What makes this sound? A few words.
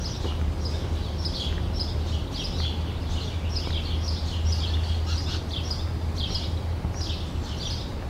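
birds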